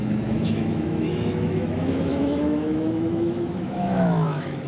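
Sports racing cars at full speed on the track, their engine notes climbing in pitch as they accelerate. About four seconds in, one car passes close and its note drops in pitch as it goes by.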